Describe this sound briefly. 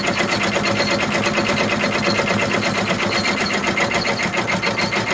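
Multi-needle embroidery machine stitching steadily, its needle strokes in a fast, even rhythm.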